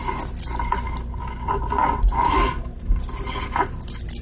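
Wooden and shell beads of a necklace clicking and rattling against one another as it is handled, in light, irregular clicks.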